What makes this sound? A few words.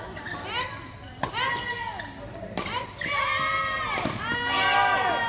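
badminton rally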